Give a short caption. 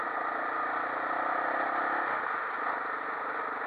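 Quad bike engine running steadily while riding.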